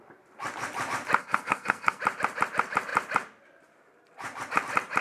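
Airsoft electric rifle firing full-auto: a rapid, even stream of shots lasting about three seconds, then a second shorter burst after a brief pause.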